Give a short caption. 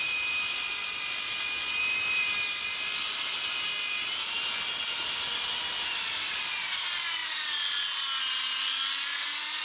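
Handheld electric polisher running at high speed with an abrasive pad on a ceramic tile, sanding out a scratch: a steady motor whine over the rubbing of the pad on the glazed surface.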